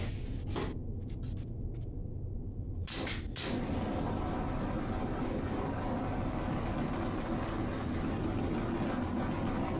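Handheld butane torch: sharp clicks, two of them loud about two and a half seconds in as it lights, then the flame hissing steadily. It is being passed over wet poured acrylic paint to pop air bubbles.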